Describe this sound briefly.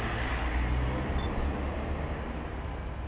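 A steady low rumble.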